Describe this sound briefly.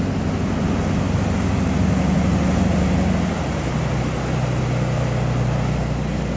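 A fishing boat's engine running hard as the boat pushes through breaking waves and passes close by, over steady surf and sea noise.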